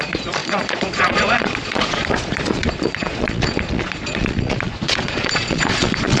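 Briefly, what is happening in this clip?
Runners' footsteps: many quick strikes of trail shoes on a gravel path, with indistinct voices in the background.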